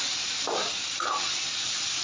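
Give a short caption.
Chopped onions dropped into hot mustard oil in a kadai.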